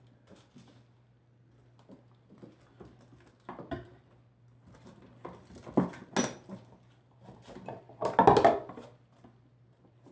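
Handling noise: scattered light clicks, knocks and clinks of objects being moved by hand, with a louder clattering rustle about eight seconds in, over a faint steady low hum.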